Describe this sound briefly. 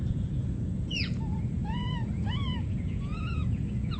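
Infant macaque calling over and over.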